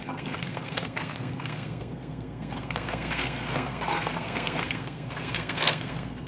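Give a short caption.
Packaging being handled and opened: rustling and crinkling, with scattered small clicks and knocks, over a steady low hum.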